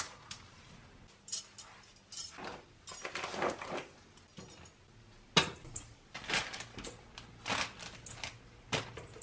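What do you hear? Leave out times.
Kitchen knife slicing a leek on a cutting board.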